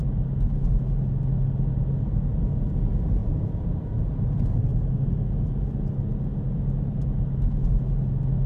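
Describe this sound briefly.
Car driving, a steady low engine and road rumble heard from inside the cabin.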